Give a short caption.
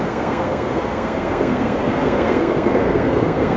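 Boeing 747-400 climbing out after takeoff, its four General Electric CF6-80C2 turbofans at takeoff thrust.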